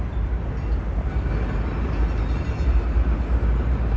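Outdoor ambience over a large city construction site: a steady low rumble with an even hiss above it and no distinct single events.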